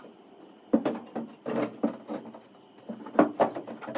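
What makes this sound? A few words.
plywood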